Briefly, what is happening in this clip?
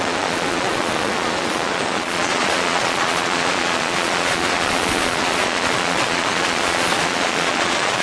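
Steady rushing of a rocky mountain river.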